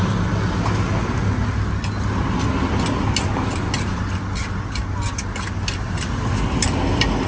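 Steady low rumble of street traffic with scattered sharp clicks and taps of utensils at a salad stall, more frequent after about three seconds.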